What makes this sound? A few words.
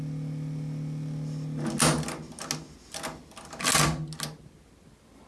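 cassette deck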